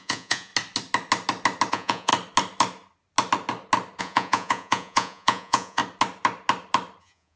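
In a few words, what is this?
mallet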